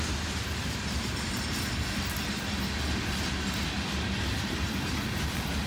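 Freight train's tank and hopper cars rolling past, a steady low rumble of steel wheels on the rails.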